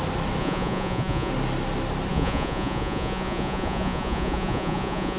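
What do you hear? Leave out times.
Sportfishing boat underway at speed: a loud, steady engine drone with water rushing along the hull and wake.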